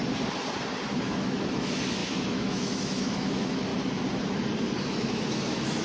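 Automatic film shrink-wrapping machine on a bottled-water line running, a steady mechanical hum and rumble with a broad hiss over it.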